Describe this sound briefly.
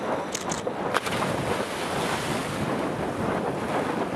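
Wind buffeting the microphone over sea water splashing and churning where scuba divers have just jumped in off a pier.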